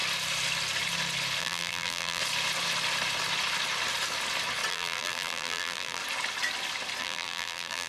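Hot oil sizzling loudly around a fresh batch of small climbing perch just put in to deep-fry, with no flour coating. The sizzle eases off slowly over the seconds.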